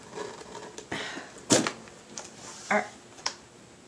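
Hands opening a small box and handling what is inside: a few sharp clicks and taps with light rustling, the loudest click a little before halfway.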